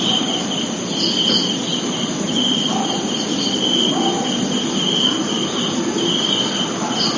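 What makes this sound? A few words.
insects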